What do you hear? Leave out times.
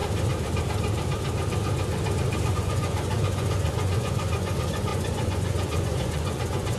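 Gill 961 combine harvester running steadily while cutting wheat, heard from the operator's seat: a constant loud engine drone with a thin steady whine from the machinery over it.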